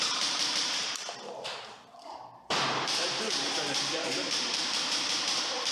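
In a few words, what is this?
airsoft gun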